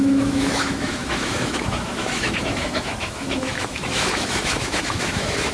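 Pembroke Welsh Corgi panting faintly while a hand rubs its head, with the soft rustle of the hand on its fur.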